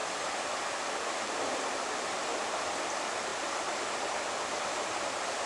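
Steady, even rushing hiss with no distinct events.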